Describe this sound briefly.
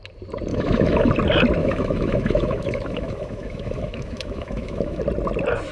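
Scuba regulator breathing heard underwater.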